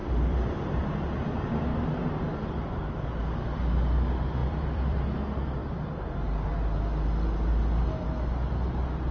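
City traffic ambience: a steady low rumble of passing cars and other vehicles.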